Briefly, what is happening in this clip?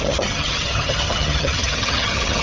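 Toyota Dyna dump truck's diesel engine working hard as the truck climbs a slippery mud incline, growing steadily louder as it comes closer.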